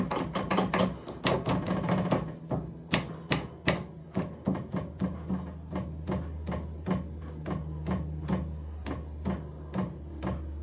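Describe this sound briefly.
Milling machine table being wound up by its hand crank.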